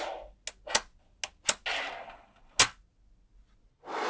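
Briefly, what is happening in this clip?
Small magnetic balls clicking and snapping together, with stretches of rattling, scraping noise as bars of magnetic balls are slid and pressed into place on a tabletop.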